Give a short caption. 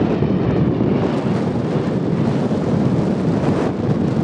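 Skymaster A-10 radio-controlled model jet flying overhead, its engine noise steady.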